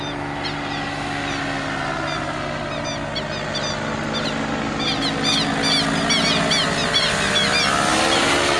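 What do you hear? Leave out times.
Small engine of a minitrike (motorised hang-glider trike) flying overhead: a steady propeller drone that grows louder as the trike comes closer.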